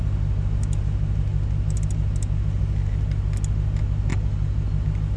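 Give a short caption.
Lexus RC F's 5.0-litre V8 idling, a steady low rumble with an even pulse, heard from inside the cabin. A few faint scattered clicks from typing on the touchscreen.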